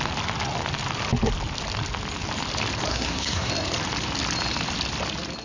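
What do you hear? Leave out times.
Steady rain falling on floodwater.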